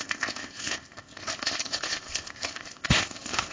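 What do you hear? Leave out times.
A foil trading-card booster pack being torn open and its wrapper crinkled.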